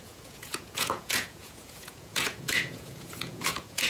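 A deck of cards being shuffled by hand: a series of about eight short, sharp card snaps at irregular intervals.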